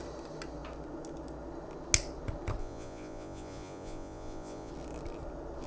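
Pliers gripping and bending a thin steel spring tab on a Ford Model A distributor body: a few light metallic clicks and small handling taps, the clearest about one and a half seconds in.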